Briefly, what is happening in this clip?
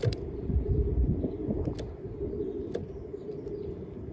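A steady low engine drone, as of distant traffic.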